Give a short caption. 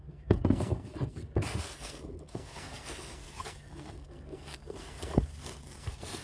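Thin plastic bag rustling and crinkling as gloved hands dig through it and pull items out.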